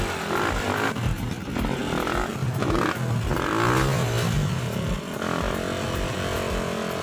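Trail dirt bike engine revving up and down again and again under load as the bike is forced up a steep climb, then running more steadily near the end.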